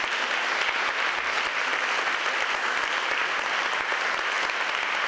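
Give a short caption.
Concert hall audience applauding steadily: dense, even clapping with no letup.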